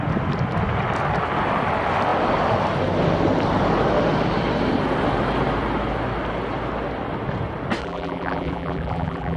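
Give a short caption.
Outdoor street noise: a steady low rumble mixed with wind on the microphone, loudest early and slowly fading.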